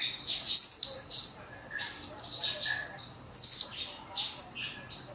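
Blue-crowned hanging parrot (serindit) twittering in rapid, high-pitched chirps, with two louder, shrill calls standing out: one about a second in and another about three seconds later.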